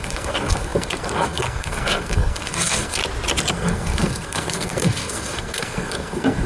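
Handling noise of a small brass ball-valve fitting: light metallic clicks and clinks with a paper tag rustling, then the fitting being threaded by hand onto the tank's brass bulkhead fitting. One sharper click stands out about four and a half seconds in.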